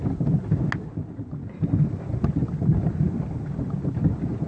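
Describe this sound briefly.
Wind buffeting a phone's microphone, an irregular low rumble.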